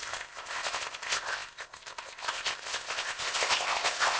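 Small plastic bags of diamond-painting drills crinkling and rustling as they are handled and shuffled, busier toward the end.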